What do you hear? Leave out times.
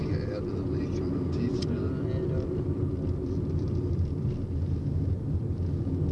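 Steady low rumble of a car's engine and road noise, heard from inside the cabin, with faint indistinct voices now and then.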